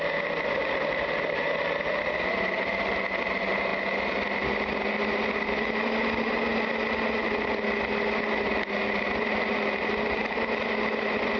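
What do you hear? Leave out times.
Traxxas UDR RC truck's brushless electric motor and drivetrain running, heard from onboard, with a steady high whine and a lower tone that rises and falls as the truck speeds up and slows down, over constant rumble from the tyres on grass and gravel.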